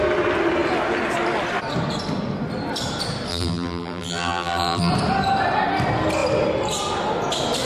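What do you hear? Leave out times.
Basketball game sounds in a school gymnasium: a ball dribbled on the hardwood court, with the crowd's and players' voices echoing around the hall.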